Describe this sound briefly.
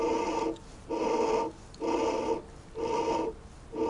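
Lathe spindle and chuck turning slowly while runout is checked with a dial gauge.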